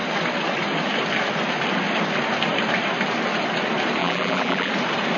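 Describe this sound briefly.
Steady, even rushing noise like rain, unchanging throughout.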